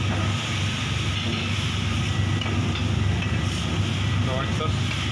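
Cream white sauce bubbling and hissing in a steel pan over the heat while a steel ladle stirs it, with a steady low hum underneath.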